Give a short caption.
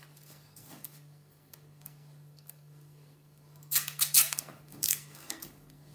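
Sellotape pulled off the roll in short rasping rips and snipped with scissors, with paper and straws handled on a table between.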